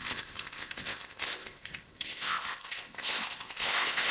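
A hockey card pack's foil wrapper being torn open and crinkled by hand, a crackling rustle that grows louder in the second half.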